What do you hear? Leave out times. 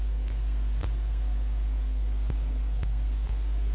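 Steady low electrical hum.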